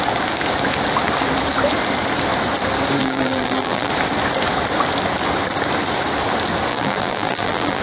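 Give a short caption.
Oil sizzling and crackling in a pan around frying spelt patties: a steady hiss full of fine, quick pops.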